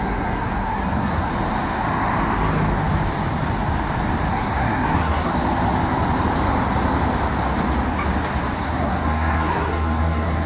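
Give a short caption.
Steady road traffic with heavy diesel trucks driving past.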